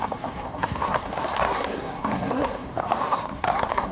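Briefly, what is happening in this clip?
Plastic toy truck being pushed back and forth over a carpet, its wheels and body rattling and clicking in uneven bursts.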